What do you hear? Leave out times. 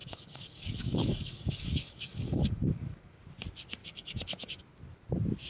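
Handling noise: fingers rubbing and scratching over the camera body right by its microphone.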